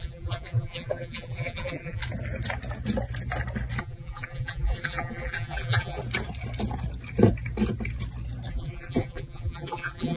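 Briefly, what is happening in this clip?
Cane Corso eating wet food from a stainless steel bowl: faint, irregular wet smacking and lapping, with a few sharper clicks now and then.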